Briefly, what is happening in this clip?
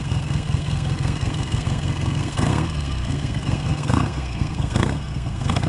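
BSA A10 Super Rocket's 650 cc parallel-twin engine running at idle, its revs rising and falling several times as the carburettor's pilot air screw is adjusted to cure running that the owner finds lumpy.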